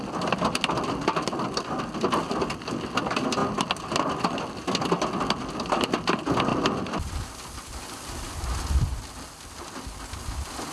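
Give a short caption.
Large hail pelting a paved road and roadside grass: a dense, steady clatter of countless stones striking.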